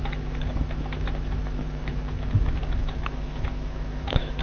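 Typing on a computer keyboard: irregular key clicks, a few a second.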